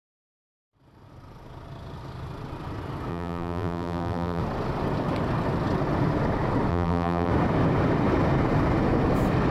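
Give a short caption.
Passenger coaches of a train rolling past at close range, wheels running on the rails.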